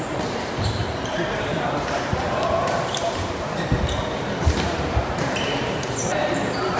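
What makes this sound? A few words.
footsteps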